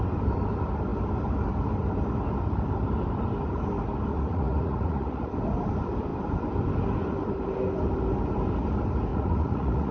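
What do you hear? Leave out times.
Steady hum of city road traffic, with cars passing on the roads below.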